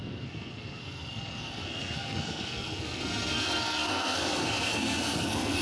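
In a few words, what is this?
airplane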